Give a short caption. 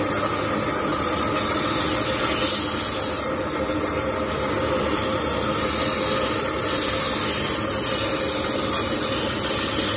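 Scissor blades being ground on a motor-driven grinding wheel: a steady, loud hiss of steel rubbing on the abrasive disc over the hum of the electric motor and wheels.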